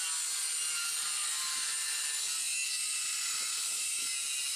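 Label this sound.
power drill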